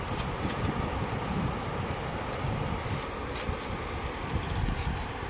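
Strong wind buffeting the microphone in a steady low rumble, with a few faint scrapes of a small metal trowel digging into wet sand.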